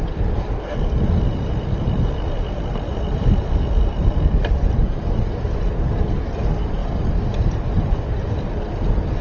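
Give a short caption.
Wind buffeting the microphone on a moving bicycle: a loud, uneven low rumble and rush that rises and falls throughout.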